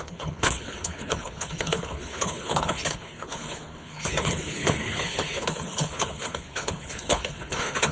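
Irregular small clicks and rustles of hands handling wires and relay switch stacks in an electromechanical pinball machine's wiring, over a steady low hum.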